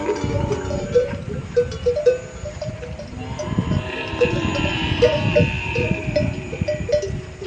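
Bells hung on grazing camels clinking irregularly: short ringing notes at a few different pitches, over a low rushing noise. A thinner, higher drawn-out sound runs through the middle.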